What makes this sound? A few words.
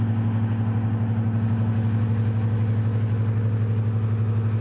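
diesel locomotive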